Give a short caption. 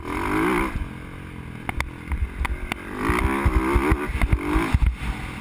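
Dirt bike engine revving up and dropping back over and over as it is ridden along a bumpy dirt trail. Scattered sharp knocks and rattles come from the bike over the bumps.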